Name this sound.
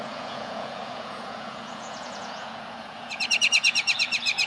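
robin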